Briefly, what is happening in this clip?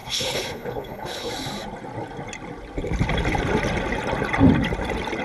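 Scuba regulator breathing heard underwater: about three breath cycles, each a gurgling rush of exhaled bubbles and a hiss of drawn air.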